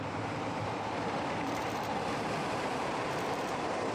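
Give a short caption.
Approaching freight train, an EF66 electric locomotive hauling container wagons.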